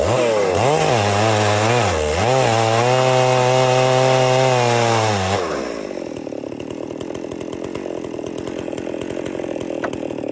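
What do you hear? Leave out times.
Holzfforma G660 two-stroke chainsaw running at full throttle in a chainsaw mill, ripping a slab from a red oak log.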